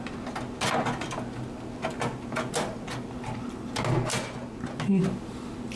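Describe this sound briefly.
Expansion card being fitted back into a slot of a steel PC case: an irregular string of sharp metallic clicks and knocks from the card's bracket against the case.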